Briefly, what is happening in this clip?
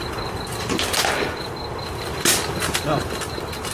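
Armoured sparring.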